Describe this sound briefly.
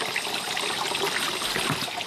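Water trickling steadily.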